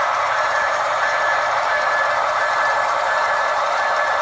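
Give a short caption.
Sound-equipped model BNSF diesel locomotives running: a steady, thin diesel engine drone with no bass and a faint high tone held throughout.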